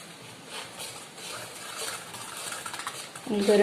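Wire whisk stirring dry flour in a stainless steel bowl: soft, irregular scratchy swishes with light ticks of the wires against the metal. A voice starts near the end.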